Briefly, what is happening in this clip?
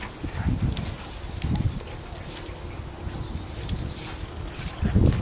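A husky/Karelian bear dog mix and an older mixed-breed dog play-fighting.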